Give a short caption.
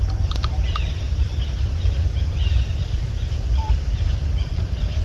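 Outdoor ambience.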